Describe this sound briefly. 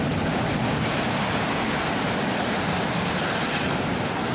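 Ocean surf breaking and washing over a rocky shoreline.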